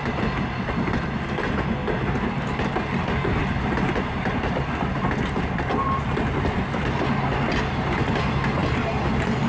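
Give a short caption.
Old passenger coaches rolling slowly past, their wheels clicking over rail joints above a steady low rumble.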